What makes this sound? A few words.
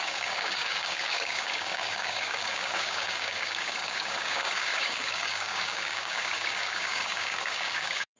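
frying food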